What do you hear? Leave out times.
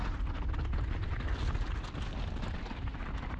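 Wind rushing and buffeting on the camera microphone of a mountain bike descending a rough gravel and mud trail, with the tyres running over stones and the bike rattling.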